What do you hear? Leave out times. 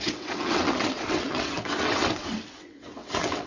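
Clothes and fabric rustling and shifting as they are rummaged through in a plastic crate.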